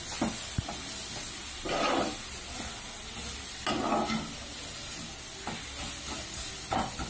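Chopped green amaranth leaves and rice sizzling in a frying pan as a spatula stirs and scrapes them. Several sharp clacks of the spatula against the pan stand out over the steady sizzle, the loudest about four seconds in and another about seven seconds in.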